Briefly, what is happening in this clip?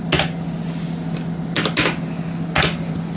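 Computer keyboard keys clicking: about seven separate presses, spaced unevenly, over a steady low hum.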